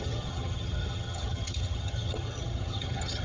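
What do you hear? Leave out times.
Flat metal pry tool clicking and scraping along the edge of a Huawei Y9a's cracked display as the screen is pried away from the frame: scattered small clicks.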